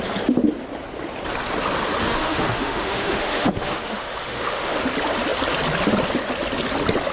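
Fast-flowing river water rushing and splashing around a large stone that is being rolled and pushed into the current by hand. A sharp knock comes about three and a half seconds in.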